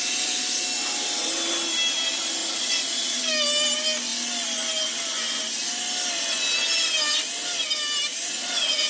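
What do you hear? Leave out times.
Angle grinder grinding seam sealer and paint off car-body sheet metal to bare the spot welds. Its pitch wavers up and down as the disc bites and eases off.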